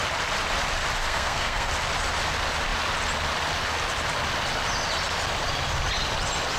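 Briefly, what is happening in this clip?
Steady hiss of running water or rain.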